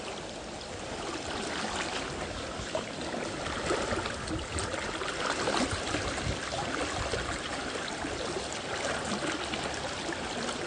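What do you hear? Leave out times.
Flowing, trickling water, steady throughout, with a few louder splashes.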